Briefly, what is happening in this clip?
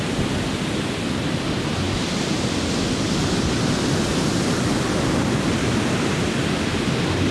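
Pacific Ocean surf breaking and washing up a sandy beach in a steady rush.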